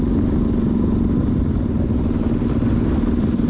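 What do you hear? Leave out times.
An old motorcycle's engine running at a steady speed: one even drone over a dense low rumble.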